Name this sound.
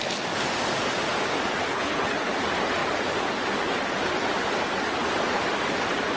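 stream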